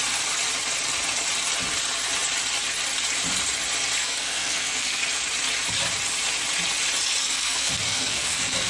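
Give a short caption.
Marinated oxtail pieces searing in hot oil in a cast iron skillet, a steady sizzle. A few sharp clicks of metal tongs against the pan.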